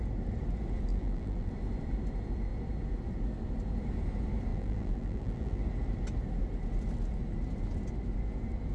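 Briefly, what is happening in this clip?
Steady engine and tyre noise inside a semi-truck cab at highway speed, a dense low rumble with a faint steady high whine over it.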